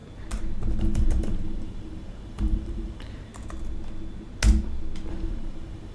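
Computer keyboard typing: scattered individual keystrokes, with one louder key strike about four and a half seconds in, over a low steady hum.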